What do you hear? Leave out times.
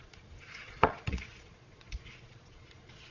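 Kitchen tongs tossing raw seasoned shrimp on a ceramic plate: scattered clicks and taps of the tongs against the plate.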